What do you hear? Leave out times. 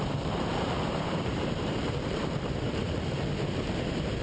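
A 2008 Subaru Impreza 2.5i driving at speed, heard from its onboard camera: a steady, unchanging rush of wind and road noise with the engine's drone underneath.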